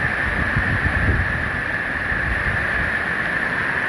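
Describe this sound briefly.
Wind buffeting the microphone.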